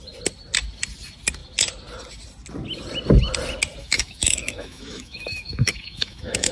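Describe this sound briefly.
Butterfly knife (balisong) being flipped through an extended Y2K trick: a string of sharp, uneven clicks and clacks as the handles swing around and strike each other and the hand.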